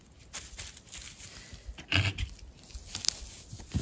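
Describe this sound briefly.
Light rustling, tearing and scattered clicks of leaf litter and soil as a wild mushroom stuck fast in the ground is worked loose by hand.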